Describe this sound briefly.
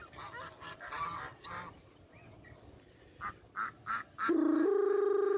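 Mixed backyard flock of chickens and ducks calling, with short clucks and squawks throughout.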